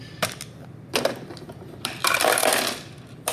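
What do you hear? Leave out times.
Many small plastic clicks and knocks as a toy garbage truck and toy wheelie bins are handled and moved on a wooden floor.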